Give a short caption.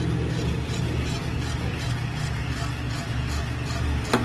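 Mill City MCR-20 propane coffee roaster running mid-roast: a steady hum of drum motor, fan and burner.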